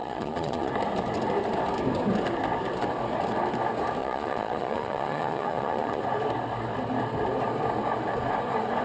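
Large-scale electric model train running: a steady whirring rattle of its electric motor, gears and wheels rolling on the track, with faint scattered clicks.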